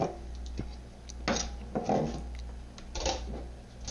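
A large kitchen knife knocking and scraping on a plastic cutting board as beef is sliced and the cut pieces are swept across the board: a few sharp taps, with three louder scrapes spaced about a second apart.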